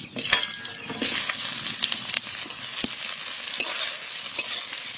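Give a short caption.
A metal spoon clinks and scrapes against an iron wok.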